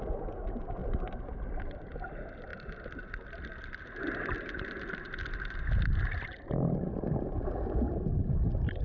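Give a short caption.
Continuous muffled rush of water, sloshing and gurgling, picked up by a camera moving underwater and breaking the surface, with scattered sharp clicks.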